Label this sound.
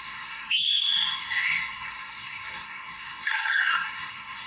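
parrot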